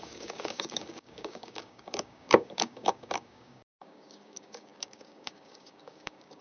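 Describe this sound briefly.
Hands squeezing and kneading thick slime, a dense run of wet clicks, pops and crackles.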